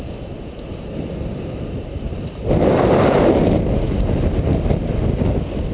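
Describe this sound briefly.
Airflow of a paraglider in flight buffeting the camera microphone.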